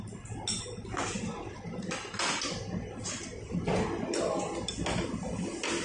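Tableware clinking during a meal: chopsticks and small china bowls knocking on plates, a scattered series of sharp clinks about once a second, over a low murmur.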